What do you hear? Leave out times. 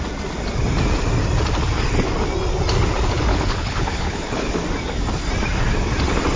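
Mountain bike rolling fast down a dirt singletrack: a steady low rumble of tyres on dirt and air rushing over the handlebar-mounted microphone, with a few short clicks and rattles from the bike over bumps.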